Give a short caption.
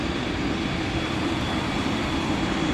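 Boeing 787-9 airliner's twin turbofan engines at taxi power.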